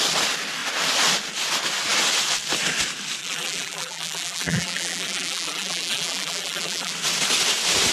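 A cloth towel rubbed and crumpled between hands close to the microphone, an uneven rustling scrape, with one dull knock about four and a half seconds in.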